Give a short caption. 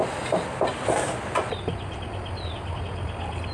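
A person gulping milk from a glass.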